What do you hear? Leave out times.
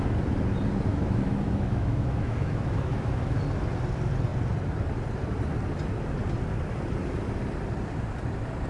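Congested street traffic.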